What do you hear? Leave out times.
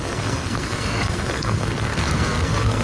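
Steady rain falling on wet paving, with a few single drops ticking close by.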